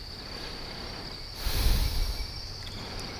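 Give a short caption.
Insects making one steady, unbroken high-pitched trill, with a few short rustling bursts over it.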